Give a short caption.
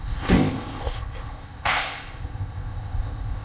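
A rag rubbing over a plastic oil pan, with two sharp knocks as the plastic pan is handled on the cart.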